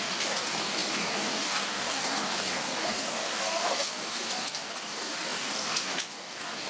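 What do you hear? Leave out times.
Heavy rain falling steadily.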